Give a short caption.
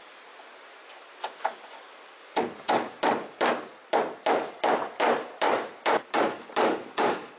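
Hammer blows: a few scattered knocks.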